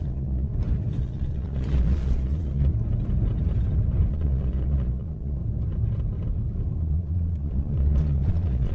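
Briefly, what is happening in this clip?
Steady low rumble of a car driving on a gravel road, heard from inside the cabin: tyres on gravel and engine running at a constant low speed.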